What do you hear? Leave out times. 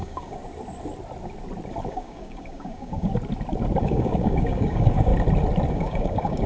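A scuba diver breathing through a regulator, recorded underwater.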